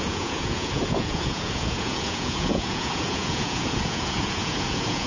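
Steady rush of water gushing out through a dam's sluice gate and splashing into the shallow, foaming channel below.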